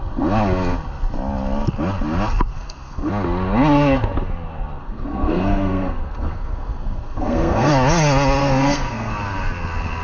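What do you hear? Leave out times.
KTM 150 two-stroke dirt bike engine revving up and falling back again and again as it is ridden.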